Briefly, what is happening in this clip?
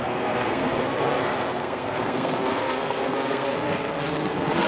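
Jet noise from an F-22 Raptor's twin turbofan engines as it flies overhead, continuous and loud.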